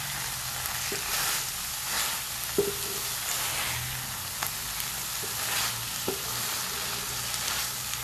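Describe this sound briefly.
Scrambled eggs and tomatoes sizzling in a frying pan while a wooden spatula stirs and scrapes through them, with a few sharp clicks of the spatula against the pan.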